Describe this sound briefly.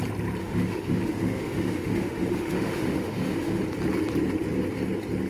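A motor cruiser's engine running under way.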